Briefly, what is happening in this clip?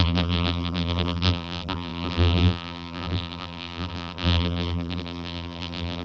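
Wind buffeting the microphone over the hiss and rush of spray as a Hobie 16 catamaran's hull slices fast through choppy water.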